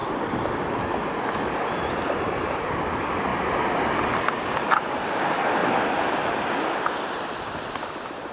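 Small waves breaking and washing up a sandy beach, a steady surf hiss that swells about halfway through and eases toward the end.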